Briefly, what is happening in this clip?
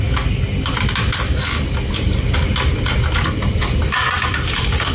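Hard plastic toy truck parts clicking and knocking as they are handled and turned over, in scattered irregular taps.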